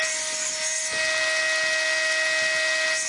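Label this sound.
table saw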